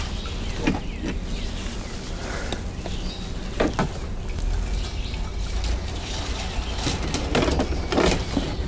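Handling noises in a kayak: a handful of short clicks and knocks as a just-caught bass is held and the lure is worked loose, over a steady low rumble.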